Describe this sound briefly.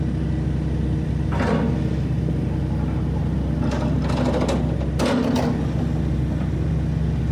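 Hitachi ZAXIS 130LCN tracked excavator's diesel engine running steadily while the arm, bucket and upper structure are worked.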